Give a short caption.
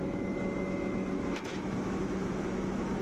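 Diesel engine of a Sany concrete pump running steadily.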